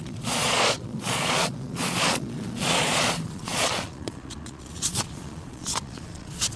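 A series of rustling, scraping strokes, about one a second, followed by a scatter of short, light clicks.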